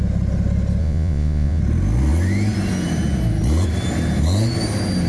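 BMW 535d's twin-turbo straight-six diesel, heard at its tailpipe with the stock middle and rear silencers, idling and then revved in about four quick throttle blips starting about one and a half seconds in. A rising turbo whistle comes with each blip.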